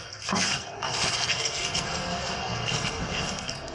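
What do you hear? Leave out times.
Wet cement slurry mixed with damp-proofing liquid being worked by hand in a round mixing basin: continuous squelching and scraping, with scattered sharp knocks.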